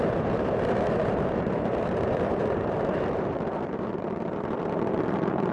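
Steady noise of Space Shuttle Discovery's solid rocket boosters and main engines during ascent, dipping a little about two-thirds of the way through.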